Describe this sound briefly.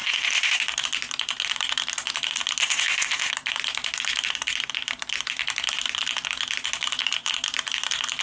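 Steady, fast typing on a Matrix 2.2 mechanical keyboard with an aluminium plate, lubed retooled black linear switches (Krytox 205g0) and GMK Metropolis keycaps, on a desk pad.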